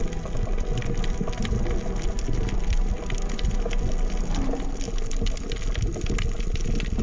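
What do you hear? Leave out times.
Underwater sound heard through a camera's diving housing: a steady rush of water noise full of fast crackling clicks and knocks.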